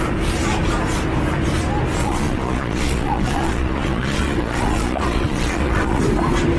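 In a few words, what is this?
footsteps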